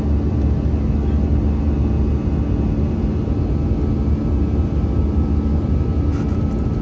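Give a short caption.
Cabin noise of an Airbus A320-214 in flight heard at a window seat over the wing: the steady drone of its CFM56 turbofan engines and rushing air, a deep rumble with a few steady humming tones over it.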